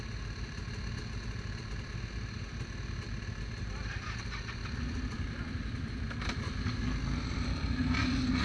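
ATV engine idling, then rising as the quad pulls forward from about halfway, with a few sharp knocks near the end.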